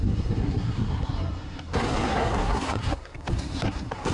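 Snowboard riding over snow with wind buffeting the helmet-mounted camera's microphone. About two seconds in, a loud hiss of the board scraping across the snow. Near the end come several sharp knocks as the board strikes and slides onto a terrain-park box.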